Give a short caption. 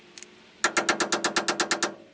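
A wrench turning the screw of a ball joint press clamped on a heavy-duty truck's front steering knuckle, pressing out a seized ball joint.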